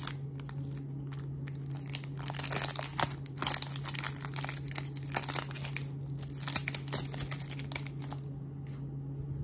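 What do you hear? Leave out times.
A Topps Chrome baseball card pack's wrapper being torn open and crinkled by hand, crackling in irregular spurts.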